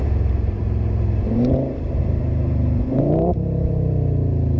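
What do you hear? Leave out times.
2008 Audi S6's Lamborghini-derived 5.2-litre V10 with a partially resonated Milltek exhaust, heard from inside the cabin while driving.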